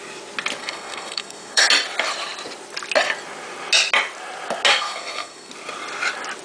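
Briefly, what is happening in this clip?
Metal serving spoon clinking and scraping against a slow cooker's crock while stirring and lifting chicken legs in thick soup.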